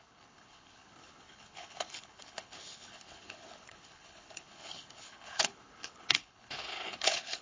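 Thin clear plastic clamshell packaging being handled and opened by hand: faint crinkling with a few sharp clicks and snaps, then a longer rustle near the end as the film is peeled away.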